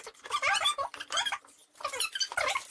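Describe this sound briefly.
Young children making repeated high-pitched squeals and babbling sounds in short wavering bursts, not words.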